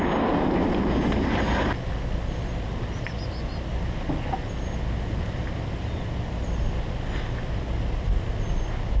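The ringing echo of an M1 Garand's .30-06 shot dying away, cutting off about one and a half seconds in. After that, quiet open-air ambience with a few faint ticks.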